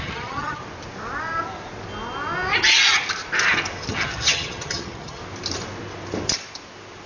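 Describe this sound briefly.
Two cats fighting: a series of short rising yowls.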